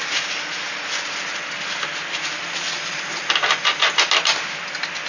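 Handling of an iron pipe leg and a caulk gun on a workbench: a quick run of about eight clicks lasting about a second near the middle, with a few softer ticks around it, over a steady faint hiss.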